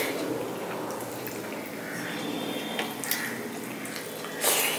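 A person eating rice by hand at close range: wet chewing and lip-smacking, with a sharp smack as a mouthful goes in at the start and a louder wet smack near the end.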